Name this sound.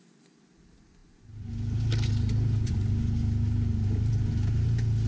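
UTV engine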